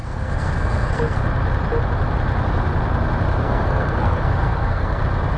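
Yamaha YZF-R1M inline-four sport-bike engine idling with a loud, steady low rumble.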